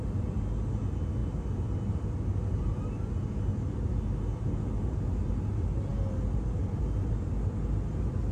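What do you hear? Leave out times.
Cabin noise of a Boeing 757-200 taxiing after landing.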